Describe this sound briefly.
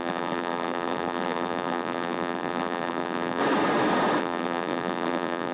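Oryx military helicopter in steady cruise, heard from its open cabin door: a loud, even rush of rotor, turbine and air noise, with several steady high whine tones from its twin turboshaft engines over it.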